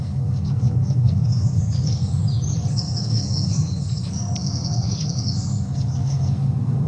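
Recorded birdsong, a run of high chirps and a fast trill, over a steady low hum. It is the birdsong that Big Brother's live feed plays in place of the housemates' muted audio.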